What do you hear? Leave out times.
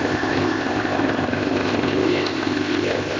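Quad (ATV) engine running as the machine rides along, its pitch rising and falling a little with the throttle, at a steady loudness.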